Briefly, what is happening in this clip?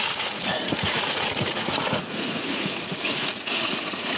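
Rustling and crinkling of a lightweight sleeping quilt's fabric being handled, lifted and shaken out.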